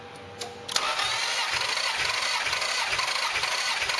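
Starter motor cranking a 1997 Toyota Supra twin turbo's 2JZ-GTE inline-six over for a compression test of cylinder 3. A click about a second in as the starter engages, then a steady cranking whir with a regular pulse about four times a second.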